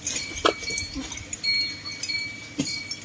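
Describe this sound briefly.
Garden work.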